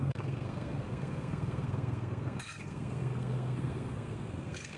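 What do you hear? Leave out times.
Peanuts rattling against a steel scale pan as they are scooped by hand, with a few sharp clinks, over a steady low hum.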